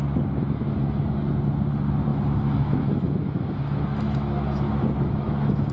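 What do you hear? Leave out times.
Twin Allison T56 turboprop engines of an E-2C Hawkeye running at taxi power, a steady drone with a low, even propeller hum.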